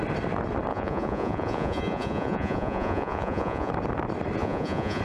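Coal hopper wagons rolling past, their steel wheels on the rails making a loud, steady rumble, with short high-pitched ringing tones coming and going.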